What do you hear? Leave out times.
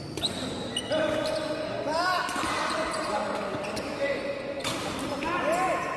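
Sharp knocks of badminton rackets hitting shuttlecocks, irregular throughout, with voices and the echo of a large sports hall.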